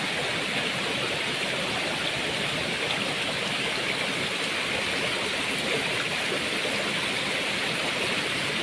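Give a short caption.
Shallow stream rushing over rocks, a steady, even water noise.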